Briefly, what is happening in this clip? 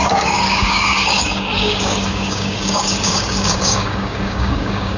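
Rancilio Specialty RS1-2G espresso machine: a steady hum while the espresso shot pours.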